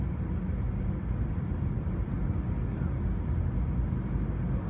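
Airbus A320 cabin noise during the landing roll: a steady low rumble of engines, airflow and wheels on the runway, heard from a window seat over the wing.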